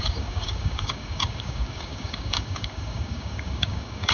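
Small scattered clicks and light scraping of a screwdriver working a terminal screw on a plastic electrical wall socket, tightening a loose wire. There is a sharper click about two and a half seconds in and a louder cluster of clicks near the end.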